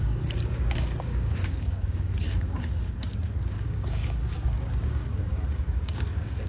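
Metal spoon and wooden chopsticks stirring a ceramic bowl of beef noodle soup: scattered light clinks and scrapes against the bowl, over a steady low rumble.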